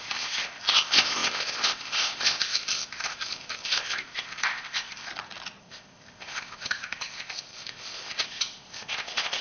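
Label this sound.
paper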